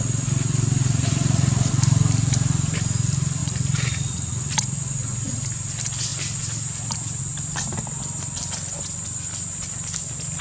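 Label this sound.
outdoor ambience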